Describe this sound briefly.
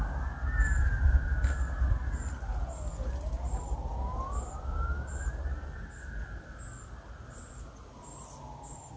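Distant emergency-vehicle siren wailing.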